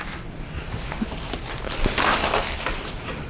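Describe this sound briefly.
Cardboard box and packaging handled by hand: scattered knocks, scrapes and rustles.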